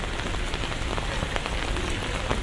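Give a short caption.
Steady rain falling, with many individual drops ticking close by on surfaces.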